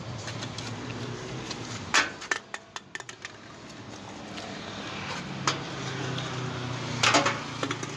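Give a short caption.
An empty aluminium drink can thrown against a wall-mounted litter bin hits it with a sharp clank.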